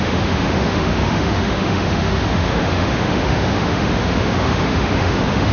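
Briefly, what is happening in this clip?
Steady, loud roar of Niagara's Horseshoe Falls heard from inside the tunnel behind the falls, an unbroken rushing noise heaviest in the deep rumble.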